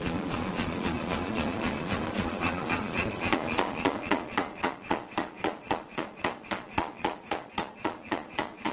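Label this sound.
power hammer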